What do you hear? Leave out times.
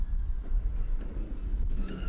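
Racing car engines at full throttle.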